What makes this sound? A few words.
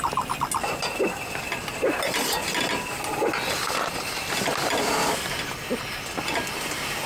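handling clatter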